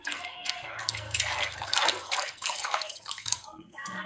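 A hand swishing and rubbing a toy in a plastic bucket of water: irregular sloshing and splashing.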